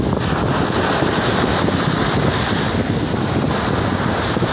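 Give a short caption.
Sea waves breaking and washing up a sandy beach, a continuous rush of surf, with wind buffeting the microphone.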